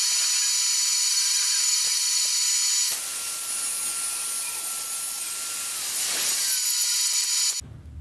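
Circular table saw running with a steady high whine while hardwood (jarrah and karri) is fed through to square an edge. About a third of the way in the sound drops in level and changes character, then swells again before stopping abruptly shortly before the end.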